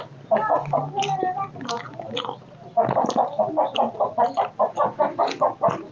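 Chickens clucking: a few scattered calls, then a rapid, even run of short clucks about five a second from about two and a half seconds in.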